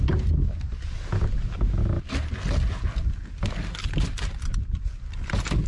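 Wind buffeting the microphone, with scattered knocks and rattles as a freshly landed grouper is handled in a wire-mesh basket on the wooden deck.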